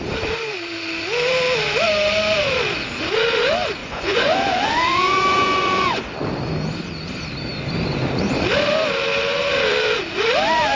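FPV freestyle quadcopter's electric motors and propellers whining, the pitch swooping up and down sharply with each throttle punch and chop. There is a quieter, lower stretch of hum a little past the middle before it rises again near the end.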